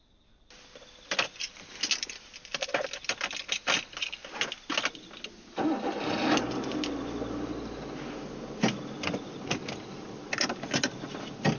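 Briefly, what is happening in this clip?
A car door thumps shut.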